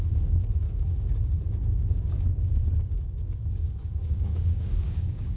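Car driving over a rough, unpaved dirt road, heard from inside the cabin: a steady, low, deep road and engine noise.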